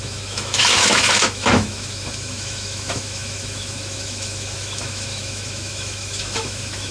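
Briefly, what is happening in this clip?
Kitchen utensils and cookware being handled.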